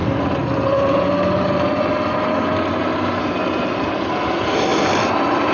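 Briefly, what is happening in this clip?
Sur-Ron X electric dirt bike riding: its motor and drivetrain whine over tyre and wind noise.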